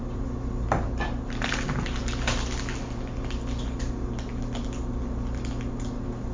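A light clack of a spatula in a pan about a second in, then crinkling and rustling of plastic wrapping as sliced cheese is peeled from its packet, in short scattered bursts.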